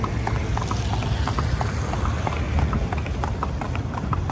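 Hooves of a carriage horse clip-clopping on the street in a quick, even rhythm as it pulls a horse-drawn carriage, over a steady low rumble.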